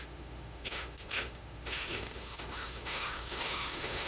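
WowWee RS Media robot starting to walk: a few faint clicks about a second in, then the faint, steady whir of its leg motors and gearboxes from about two seconds in.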